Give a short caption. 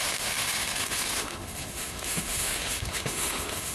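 Thin plastic bag crinkling and rustling as it is handled.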